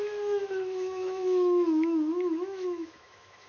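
A person humming one long note, held at a nearly steady pitch for about three seconds and wavering near the end.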